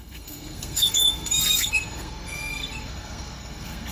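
Birds calling: two sharp, high calls about a second in, followed by a quick run of short chirps near the three-second mark.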